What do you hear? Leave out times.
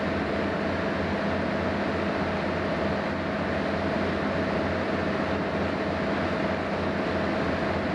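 Sightseeing cruise boat's engine running steadily under way: a loud, even drone with a steady hum and a fast low throb.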